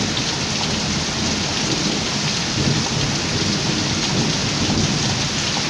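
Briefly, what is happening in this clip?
Heavy rain pouring steadily in a thunderstorm.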